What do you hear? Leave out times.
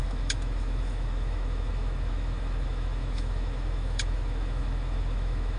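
Audi SQ5 Sportback's turbocharged V6 running steadily, an even low rumble with no revving.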